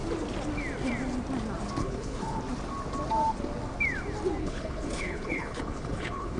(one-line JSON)
{"title": "Kita 3 Jonishi, Chuo Ward, Sapporo, Hokkaido Prefecture, Japan - Pedestrian warning sounds when crossing the road", "date": "2017-02-06 19:30:00", "latitude": "43.07", "longitude": "141.35", "altitude": "25", "timezone": "GMT+1"}